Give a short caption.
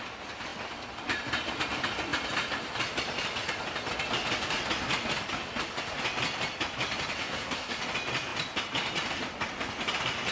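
Freight train of Koki container flat wagons rolling past close by, its wheels clattering rhythmically over the rail joints.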